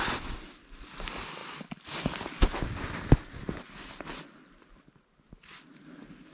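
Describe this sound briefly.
Footsteps and handling noises on thin, wet ice at a fishing hole: irregular stretches of shuffling and scraping with scattered clicks, broken by quieter pauses.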